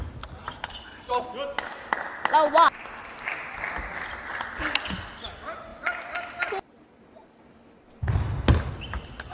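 Table tennis rally: the plastic ball clicking off the bats and the table in quick succession. The clicks stop about two-thirds of the way through and start again, with a new rally, about a second and a half later.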